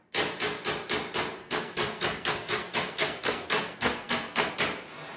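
Hammer rapidly striking a sheet-steel patch panel over the edge of a steel stand, about five ringing metal-on-metal blows a second, bending the panel's edge over by hand. The blows start just under half a second in and stop shortly before the end.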